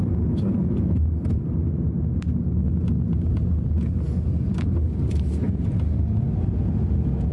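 Car being driven, heard from inside the cabin: a steady low rumble of engine and road noise, with a few faint clicks.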